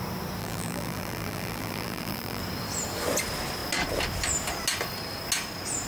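Steady hiss of rain with a thin, constant insect drone, and about halfway through, a run of six sharp knocks spaced roughly half a second apart.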